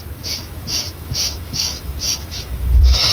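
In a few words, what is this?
marker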